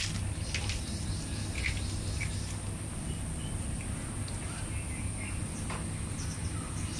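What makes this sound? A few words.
outdoor ambience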